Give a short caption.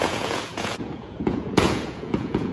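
Consumer fireworks going off close by.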